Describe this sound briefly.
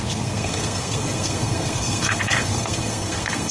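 Oil in a frying pan on a gas burner sizzling faintly, with a few light clicks and taps.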